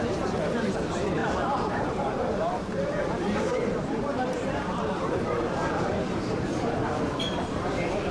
airport, dubai - languages
in-between times